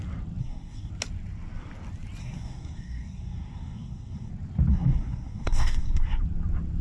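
Handling noises from fishing tackle and a bass boat: one sharp click about a second in, then heavier thumps and crackly knocks from about five seconds in, over a low steady rumble.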